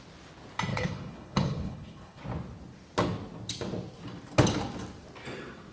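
About six separate sharp knocks and clacks at uneven intervals, each trailing a short echo in the large church; the loudest comes a little under four and a half seconds in.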